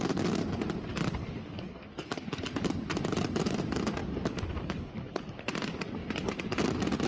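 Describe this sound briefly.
Aerial fireworks display.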